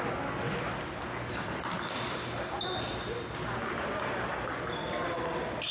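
Table tennis ball clicking off paddles and table during play, with a few short high squeaks and background chatter in a large hall.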